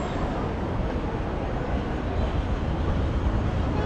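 Steady city street traffic noise: a low rumble of passing vehicles under an even hiss, with a faint tone from a vehicle near the end.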